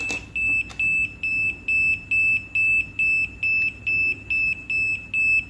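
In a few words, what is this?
buzzer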